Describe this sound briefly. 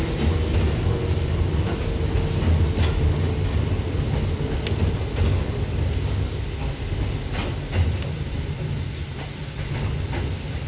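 Hakone Tozan Railway electric train running on its mountain line, heard from inside the car: a steady low rumble of wheels and running gear.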